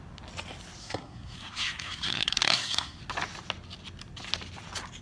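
Pages of a stiff board book being handled and turned: an irregular run of rustles, scrapes and small clicks, busiest a couple of seconds in.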